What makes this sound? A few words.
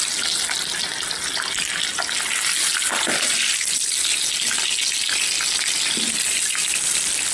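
frying food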